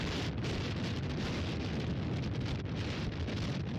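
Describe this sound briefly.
Hurricane-force storm wind buffeting the microphone: loud, continuous wind noise, heaviest in the low range and flickering with gusts.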